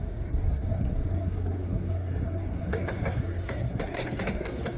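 Wind rumbling on the microphone, then from about three seconds in a quick, irregular run of sharp clicks and ticks, one louder snap just after four seconds.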